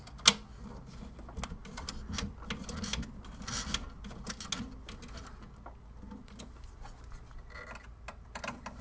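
Ratchet with a Torx bit clicking in short irregular runs as small Torx screws are tightened by hand, with light metallic knocks of the tool against the printer's frame.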